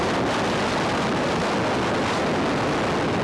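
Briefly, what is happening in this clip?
Car driving at freeway speed: a loud, steady rush of wind and road noise on the camera's microphone.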